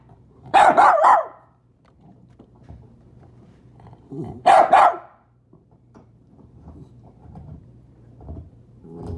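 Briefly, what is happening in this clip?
A dog barking sharply.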